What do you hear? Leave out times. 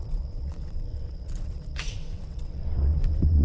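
Footsteps and rustling through forest undergrowth over a steady low rumble, with a few faint snaps.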